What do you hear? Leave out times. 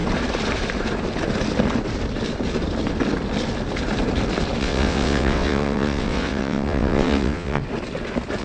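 Wind rushing over the camera microphone and the tyres of an e-mountain bike rolling fast over a dirt and gravel trail, with frequent knocks and rattles from the bike as it hits roots and stones.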